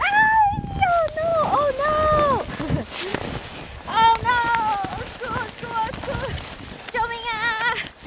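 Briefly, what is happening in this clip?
A young child's high-pitched voice: long, wavering squeals and babble in several bursts.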